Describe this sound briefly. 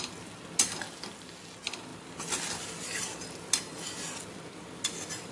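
A metal spatula stirring and scraping a thick rice mixture in a metal kadai.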